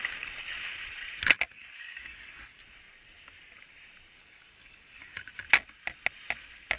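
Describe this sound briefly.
Skis sliding and carving on packed snow: a hiss that swells and fades with each turn.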